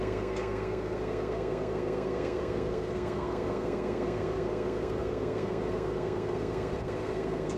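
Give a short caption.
Motorboat engine running steadily, heard from aboard the boat.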